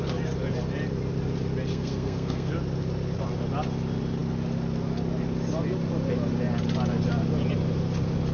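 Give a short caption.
A car engine idling steadily.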